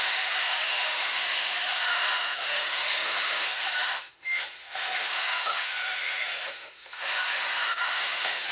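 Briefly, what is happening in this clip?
Kabolite K966 RC wheel loader's electric hydraulic pump and drivetrain whining and buzzing as the model drives and works its bucket.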